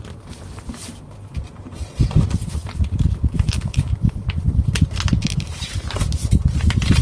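Folded A4 paper being creased hard by hand against a tabletop. From about two seconds in there is a dense run of rubbing, pressing and paper rustling, growing louder toward the end and stopping suddenly.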